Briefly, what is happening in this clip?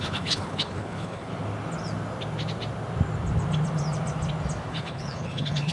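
Small birds chirping and twittering repeatedly over a steady low hum.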